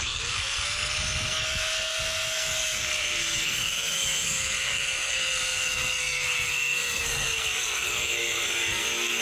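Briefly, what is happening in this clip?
Angle grinder with an abrasive cutoff wheel spinning up and cutting through aluminum pipe, a steady harsh hiss over the motor's whine.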